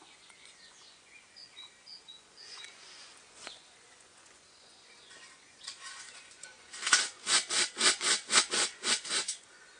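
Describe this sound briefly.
Metal roasting can being handled and settled into the soil over the chicken.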